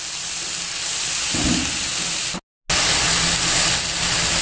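Onion and tomato paste sizzling as it fries in hot oil, a steady frying hiss. A short low knock about one and a half seconds in, and the sound drops out for a moment a little after halfway.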